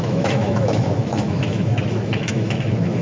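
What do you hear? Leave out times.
Low murmur of voices from a tennis stadium crowd, with scattered light clicks and knocks.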